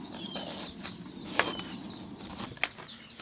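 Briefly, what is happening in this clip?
Chickens: repeated short high peeping and clucking.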